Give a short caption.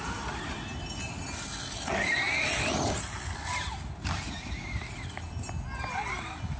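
Brushless electric motor of a Redcat Avalanche XTE RC truck on a 4S battery, whining up and down in pitch as it is throttled through snow.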